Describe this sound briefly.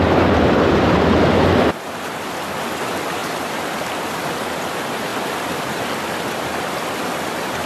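Rushing water of a small rocky trout stream tumbling over riffles and small cascades, a steady rush.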